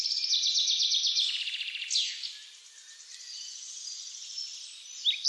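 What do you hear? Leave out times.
Birds singing.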